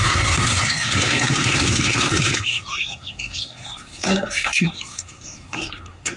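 Small motorcycle engine running as the bike rides over dirt, cutting off suddenly about two seconds in. Then faint bird chirps and a couple of sharp clicks.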